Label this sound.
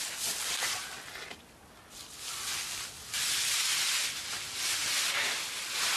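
pouring granules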